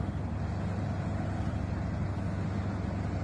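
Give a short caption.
Farm machine's engine running with a steady low drone.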